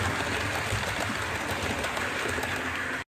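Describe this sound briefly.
Model train running past on the layout's track: a steady motor hum and rolling rush from the wheels, with irregular clicks and knocks.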